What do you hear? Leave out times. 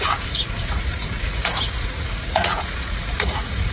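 Chicken tocino frying in a pan, a steady sizzle, with metal tongs clicking and scraping against the pan at irregular moments as the pieces are stirred.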